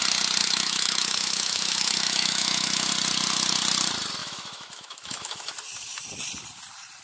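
Motorbike engine driving an irrigation water pump, running steadily under load, then switched off about three and a half seconds in and spinning down to a stop within about a second.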